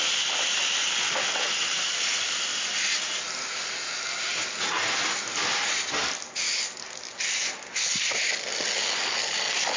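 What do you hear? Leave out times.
Clockwork wind-up hopping toys running on carpet, several spring motors whirring with a fast ratcheting buzz.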